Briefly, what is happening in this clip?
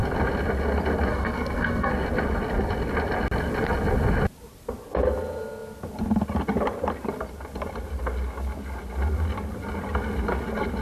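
Wind buffeting the microphone of a handlebar-mounted camera on a moving bicycle, with steady road rumble and many small clicks and rattles.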